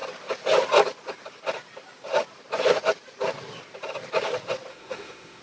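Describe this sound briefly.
Wool yarn being pulled through jute burlap fabric with a needle during cross-stitching.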